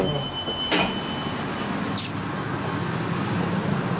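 Lift machinery humming steadily, with a high steady beep tone over the first two seconds and a sharp click about a second in.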